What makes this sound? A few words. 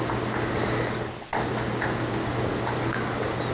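computer mouse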